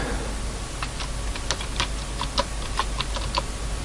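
Computer keyboard being typed on: a quick run of about a dozen separate keystrokes, starting about a second in, as a password is entered.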